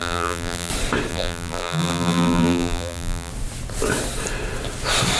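A man breathing hard in and out, through his nose, as deep hand pressure is worked into his sore back. About one and a half seconds in there is a short low groan.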